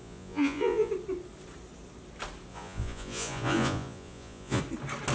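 A woman's short wordless vocal sounds, with a few sharp clicks and knocks in between.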